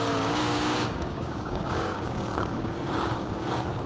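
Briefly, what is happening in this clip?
Open-wheel dirt-track race car's engine heard from on board at racing speed. It revs up along the straights and drops back as the driver lifts for the turns, over and over as it laps.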